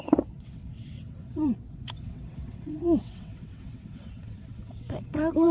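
A woman's voice: a word at the start, two brief vocal sounds in the middle and a short phrase near the end. Under it runs a low steady outdoor rumble and, for about two seconds, a faint thin high-pitched tone with a single click.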